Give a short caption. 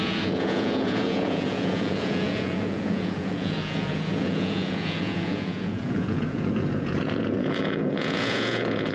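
Ford Mustang engine idling at the exhaust tip, just after being started.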